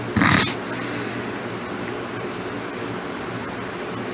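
A few faint, scattered computer mouse clicks. A brief rush of noise about half a second in is the loudest thing.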